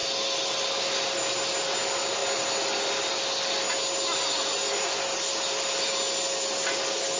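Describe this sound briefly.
Steady hissing noise with a constant whine.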